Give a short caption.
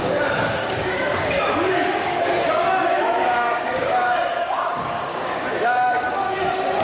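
Basketball game sounds in a large gym: the ball bouncing on the hardwood court and voices calling out across the hall.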